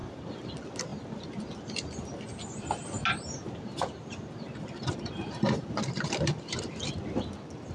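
Small wood fire crackling, with scattered sharp pops and knocks as sticks are pushed into the flames. The loudest knock comes about two-thirds of the way through.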